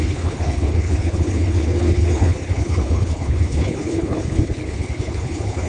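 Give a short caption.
Passenger train moving slowly out of the station, with a steady low diesel rumble from the Hitachi 4519 diesel-electric locomotive under power as the carriages roll by.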